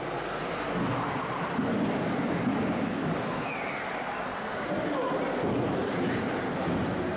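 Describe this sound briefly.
Several 1/10-scale two-wheel-drive RC buggies racing on a carpet track in a large hall: a steady wash of motor whine and tyre noise, with whines rising and falling as the cars accelerate and slow.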